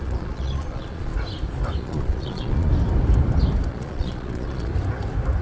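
Walking steps on a concrete sidewalk during a dog walk, with a steady low rumble on the microphone and small birds chirping now and then.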